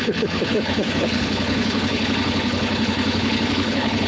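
Yamaha Ténéré 700's parallel-twin engine idling steadily.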